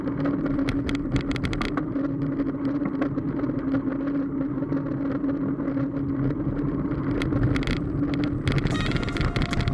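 Ride noise from a moving bicycle: a steady low hum with wind rumble and frequent short knocks and rattles.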